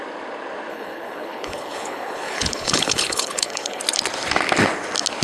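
Steady rush of river water over stones, with close-by clicks, knocks and rustles starting about one and a half seconds in as the fish and rod are handled on the rocks.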